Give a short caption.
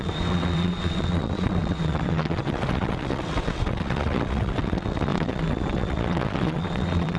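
Quadcopter drone's electric motors and propellers running, heard from the drone's own camera: a steady low hum with a high whine whose pitch wavers slightly as the motors adjust, over rough wind-like noise.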